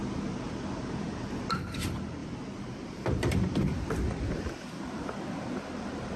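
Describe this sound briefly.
Heavy hammer striking a wooden 4x4 block braced against a car's dented body panel from inside the trunk, knocking the dent out. The blows are irregular, with pauses between them and some coming in quick clusters.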